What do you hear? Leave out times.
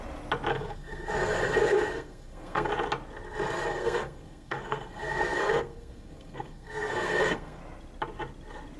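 Hand file rasping across the steel end of a ball screw shaft, cutting a flat for a motor-coupler set screw to seat on.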